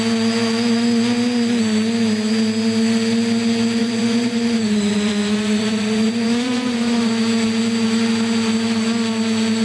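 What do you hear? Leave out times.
A multirotor quadcopter's electric motors and propellers hum steadily, heard from the camera mounted on the craft, with a hiss above the hum.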